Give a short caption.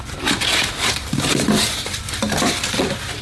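Packaging being handled: a foam insert pulled out of a cardboard box.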